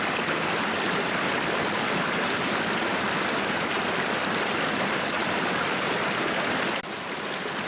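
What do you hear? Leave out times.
Steady rushing of a flowing stream, with no let-up.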